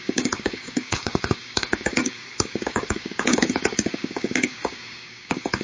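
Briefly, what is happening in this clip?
Typing on a computer keyboard.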